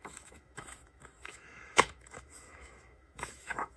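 A plastic DVD case being handled: light rustling and small clicks, with one sharp plastic click about two seconds in.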